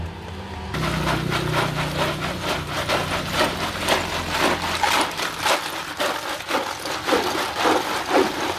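Ice cubes clattering and scraping against the inside of a large plastic jar as they are stirred with a plastic ladle. It starts about a second in and goes as a rhythmic churn of about two or three strokes a second.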